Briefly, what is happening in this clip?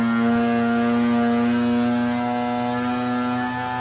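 2020 Arctic Cat Alpha's CTEC 800 two-stroke twin making a full-throttle dyno pull.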